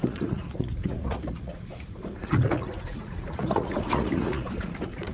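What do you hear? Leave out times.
Steady low wind and water noise around a small open aluminium boat, with scattered light clicks and knocks from a spinning rod and reel being handled.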